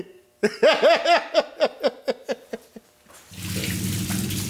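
A man laughing in repeated bursts of 'ha-ha-ha'. Then, about three and a half seconds in, water hisses steadily from a hose onto the front wheel of a white Can-Am Spyder F3 Limited, over a low steady hum.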